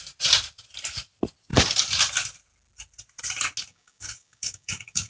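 Pet rats rustling and tearing paper bedding in their cage: irregular crinkles and rips, with one sharp knock about one and a half seconds in.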